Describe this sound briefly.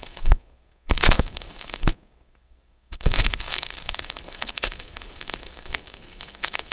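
Vinyl record surface noise: crackle and pops from a stylus riding in the groove of a spinning record. It comes in two short bursts with sharp, loud clicks.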